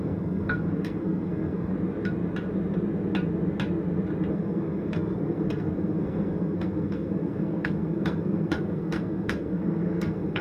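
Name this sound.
hammer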